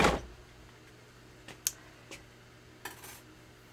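A short scrape and knock as a manual die-cutting machine is slid aside on the work table, followed by near silence with a few faint light clicks.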